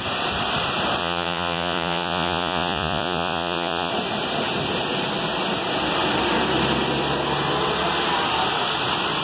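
Steady rush of heavy rain and running floodwater in a flooded street. A city bus ploughs through the deep water, throwing up a wash of spray.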